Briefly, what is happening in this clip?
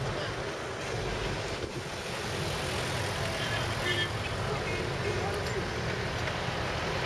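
Busy street traffic: a steady mix of motorbike and small-vehicle engines passing, with a few short horn toots and people's voices.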